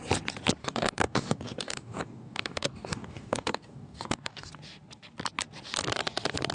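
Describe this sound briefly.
Dense, irregular scratching and crackling from a phone being handled, its microphone rubbed. The noise starts abruptly and comes in louder clusters.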